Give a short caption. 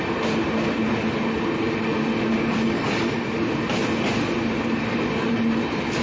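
Passenger train coach running at speed, heard at an open door: a steady rumble and hum of the wheels on the rails.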